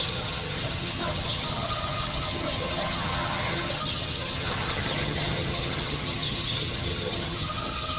黎孝公園, Da’an Dist., Taipei City - Morning in the park
Group of elderly people doing aerobics, Falun Gong, Bird calls, Cicadas cry